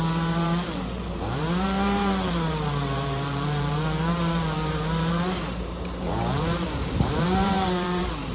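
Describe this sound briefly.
Bobcat E10 mini excavator working a hydraulic selector grab.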